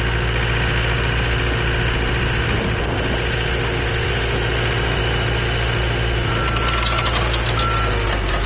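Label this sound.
track loader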